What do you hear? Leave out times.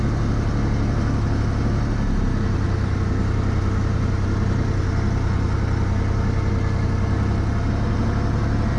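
Massey Ferguson 254S tractor engine running steadily, heard from inside the cab.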